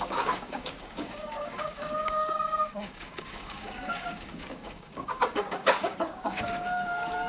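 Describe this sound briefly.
Chickens clucking, with a few drawn-out calls, mixed with scattered sharp clicks and knocks.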